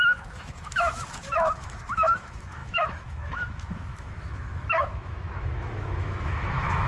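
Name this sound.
dog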